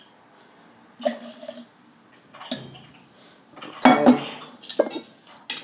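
Glass bottle and jigger clinking and knocking against each other and a granite countertop while gin is measured out, a few scattered knocks with the loudest, a sharp double knock, about three and a half seconds in.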